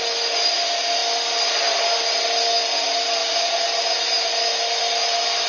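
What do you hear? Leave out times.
HK450 electric RC helicopter with a four-blade rotor head spooling up.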